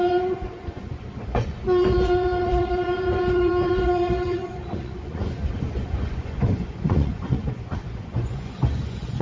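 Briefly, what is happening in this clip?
Train horn sounding a short blast.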